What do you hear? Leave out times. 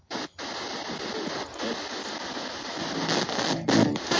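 S-Box ghost scanner (spirit box) sweeping through radio stations.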